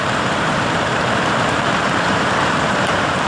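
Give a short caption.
Cold lahar, a volcanic mudflow of water carrying sand and rock, rushing down a river channel: a steady, unbroken noise of churning flood water.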